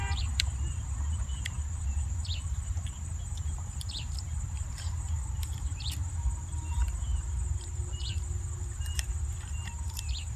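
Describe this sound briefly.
Steady high-pitched insect chorus from the rice field, over a steady low rumble, with scattered small clicks of a person chewing and gnawing on boiled chicken.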